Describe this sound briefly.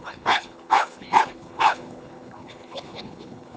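Dog barking during agility training.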